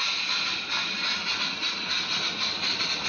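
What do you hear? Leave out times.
A 16mm-scale garden railway train of loaded coal wagons rolling past.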